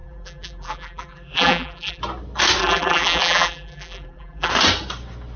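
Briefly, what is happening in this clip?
A tarot deck being shuffled and handled: a series of sharp card clicks and taps.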